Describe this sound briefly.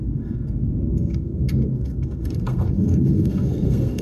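Scattered small metal clicks and rattles of carburetor linkage rods and pliers as the choke linkage is fitted to a Honda GCV160 engine's carburetor. Under them runs a steady low rumble and rustle of a glove and sleeve brushing close to the microphone.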